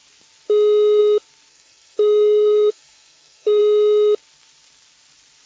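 Early GPO automatic-exchange engaged tone played from a restored 1928 78 rpm record: a high-pitched note interrupted at regular intervals, sounding three times, each about three-quarters of a second on and three-quarters off. It signals that the number dialled, or some of the exchange machinery on the way to it, is engaged.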